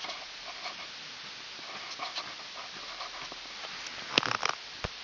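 Felt-tip marker writing on paper: faint scratching strokes. A brief louder scuffing noise comes about four and a half seconds in, and a single soft knock about a second before the end.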